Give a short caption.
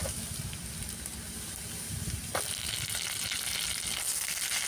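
Food frying in oil in a steel bowl.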